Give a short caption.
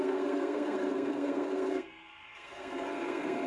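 Wood lathe spinning a figured maple bowl blank while a hand-held turning tool cuts the foot: a steady cutting hiss over the running lathe.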